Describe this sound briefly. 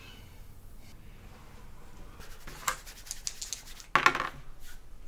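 Dice rattling and clattering, with game pieces clicking on a Monopoly board.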